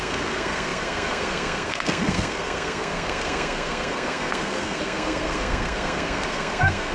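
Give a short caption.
Steady rush of river water.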